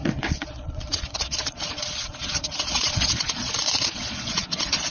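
Metal spoon scraping and clicking irregularly against a small tin while stirring thick fibreglass body filler, mixing in its hardener.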